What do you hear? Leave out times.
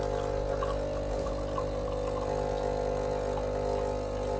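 A few clicks over near quiet.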